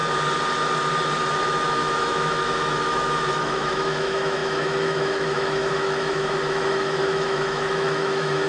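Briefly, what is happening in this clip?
Metal lathe running with an 18 mm drill bit fed from the tailstock, drilling through an aluminium collet under flood coolant: a steady, even whine from the spindle and cut.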